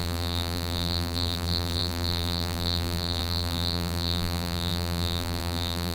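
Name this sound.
insect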